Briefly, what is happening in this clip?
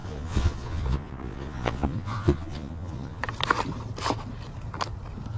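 Baseball cards being flipped through and handled in a cardboard storage box: scattered light clicks, taps and paper rustles over a low steady hum.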